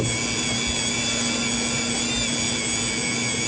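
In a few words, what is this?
camera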